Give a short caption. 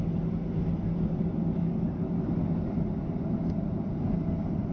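Cabin noise of a Boeing 737-900ER on the ground, its CFM56-7B jet engines at low power, heard from inside the cabin over the wing: a steady low rumble with a constant low hum.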